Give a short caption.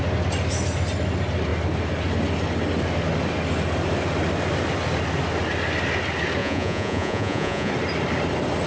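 VIA Rail passenger train rolling past close by, with a loud, steady low drone and occasional wheel clicks over the rail joints.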